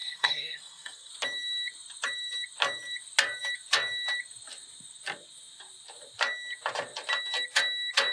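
A continuity tester beeping in short, on-off tones as its probe tips click and scrape against metal terminals. The beeps come in two runs with a gap of about two seconds between them. Each beep means a closed circuit: the ground lugs connect through the DIN rail to the chassis.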